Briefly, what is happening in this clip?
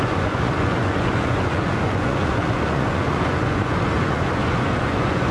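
Jet airliner's turbofan engines at takeoff power, heard inside the cabin over the wing: a loud, steady rush with a low rumble through the takeoff roll.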